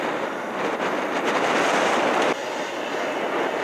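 Hard enduro dirt bike engine revving at a distance as it works up a rocky hill, a rough, even noise that grows louder and then drops off suddenly about two and a half seconds in.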